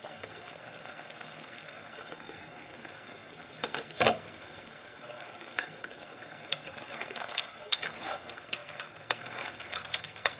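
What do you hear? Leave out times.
Soup of bottle gourd, clams and prawns bubbling in a pot.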